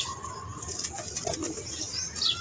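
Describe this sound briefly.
Dry red dirt chunks crumbled by hand, a soft gritty hiss with small crackles as the powder falls.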